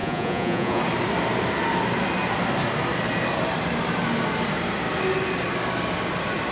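Steady mechanical running noise of a Rottler H75A CNC honing machine as its spindle head moves sideways along a four-cylinder aluminium block, over a continuous background hum.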